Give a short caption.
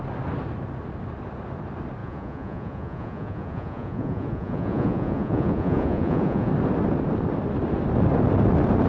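Wind rushing over the microphone of a moving motor scooter, over the steady low hum of its small engine and tyres on the road.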